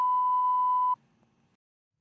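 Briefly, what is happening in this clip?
A single steady test-tone beep.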